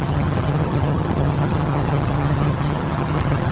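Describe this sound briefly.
Steady city road-traffic noise from a busy multi-lane road, with a deep low rumble underneath.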